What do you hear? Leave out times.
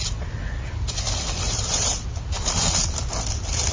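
Dry oak leaves rustling and crackling as a gloved hand shifts them about.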